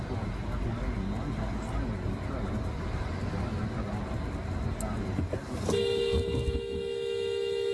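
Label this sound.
car horn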